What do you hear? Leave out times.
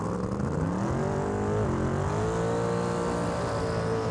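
Pro Mod drag car engine during a run.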